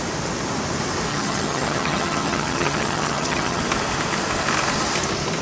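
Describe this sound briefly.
Heavy thunderstorm rain falling steadily, with a few faint ticks of single drops.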